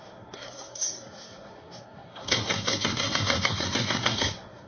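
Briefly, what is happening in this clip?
Juki industrial sewing machine stitching through canvas.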